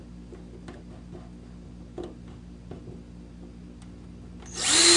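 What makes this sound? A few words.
cordless drill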